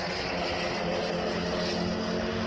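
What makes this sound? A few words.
car engine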